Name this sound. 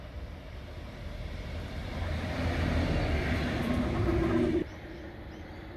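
diesel locomotive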